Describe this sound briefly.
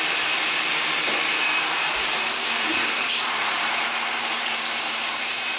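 Shower water spraying with a steady hiss, splashing over a wet cat and into a plastic bathtub.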